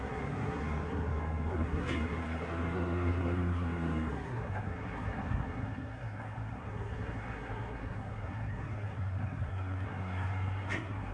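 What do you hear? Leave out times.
Inside a moving city bus: a steady hum and traffic noise.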